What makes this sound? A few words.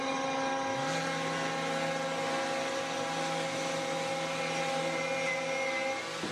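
orbital sander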